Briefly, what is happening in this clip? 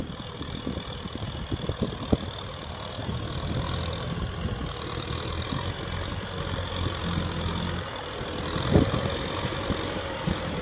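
Kubota M6040SU tractor's diesel engine running steadily under load while it pulls a disc plow through dry ground, with irregular knocks and clunks.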